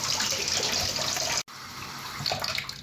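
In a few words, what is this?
water tap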